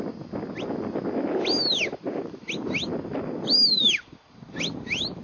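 Shepherd's sheepdog whistle commands: short, quick rising chirps alternating with longer notes that rise and then fall, repeated in groups every second or two. Wind rushes on the microphone underneath.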